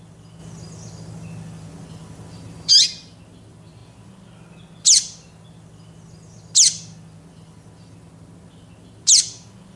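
Papa-capim seedeater calling: four short, high notes that sweep downward, about two seconds apart, the first some two and a half seconds in, over a faint steady low hum.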